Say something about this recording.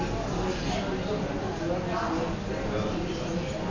Soundscapes > Indoors
AMBRest Café Jelinek Restaurante Ambience Walla 02 Vienna
Noon Ambience at Café Jelinek Vienna recorded with Clippy EM272 in AB Stereo into ZoomF3